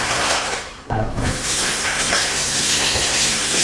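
Water running steadily, a rushing hiss that breaks off briefly about a second in and then runs on.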